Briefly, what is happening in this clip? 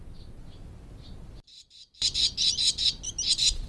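Barn swallow chicks in the nest calling.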